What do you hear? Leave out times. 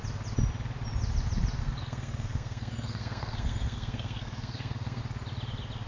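Outdoor ambience.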